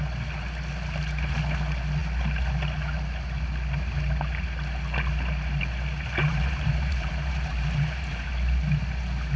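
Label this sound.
boat wake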